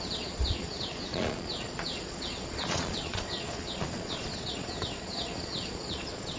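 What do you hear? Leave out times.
Outdoor ambience.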